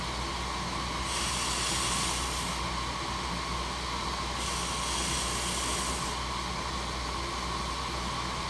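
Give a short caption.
Steam hissing from a 7.5-inch gauge Alco-style Northern live steam locomotive being fired up.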